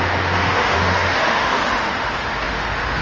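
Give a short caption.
Steady city traffic noise.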